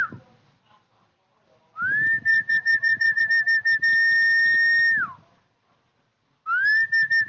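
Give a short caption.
Snakehead fish-calling sound played back as an mp3.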